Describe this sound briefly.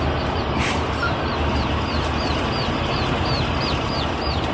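Steady low rumble of distant earthmoving machinery and truck engines.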